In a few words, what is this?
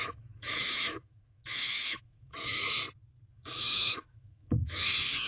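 barn owl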